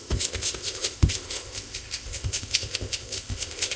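A hand repeatedly pressing and rubbing moist coarse-semolina dough flat in a metal baking tray: a quick series of soft gritty pats and scratchy rubs, several a second, with dull low thuds.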